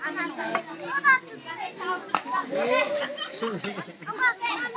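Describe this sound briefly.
Many voices of players and onlookers calling and shouting over one another.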